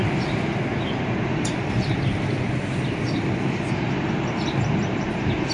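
Small birds chirping, short high notes about twice a second, over a steady low rumble.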